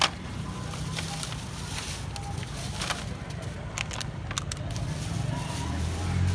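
Thin plastic bags crinkling and rustling in bursts as filled soup bags are handled and put into a larger plastic carrier bag, over a steady low rumble.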